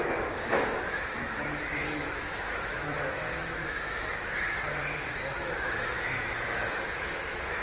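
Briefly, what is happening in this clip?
A pack of 1:10 electric RC GT cars with 17.5-turn brushless motors racing, their motors whining up and down in pitch over and over as they accelerate and brake through the corners.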